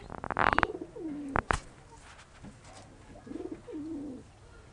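Domestic pigeons cooing in low, gliding coos near the start and again near the end. A brief rapid clatter about half a second in is the loudest sound, followed by two sharp clicks about one and a half seconds in.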